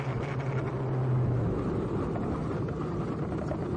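Motorcycle engine running on the move, with road and wind noise. Its steady hum fades about two seconds in.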